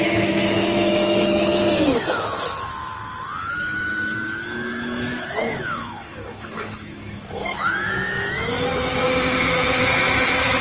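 The propeller motor of a radio-controlled wing-in-ground-effect craft, whining. Its pitch drops sharply about two seconds in as it throttles back, then wavers, quietest around six to seven seconds. It climbs again near nine seconds and holds steady at speed.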